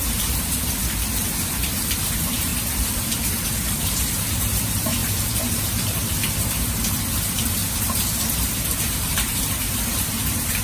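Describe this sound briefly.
Steady rain falling, an even hiss with many small drop ticks and a low rumble underneath.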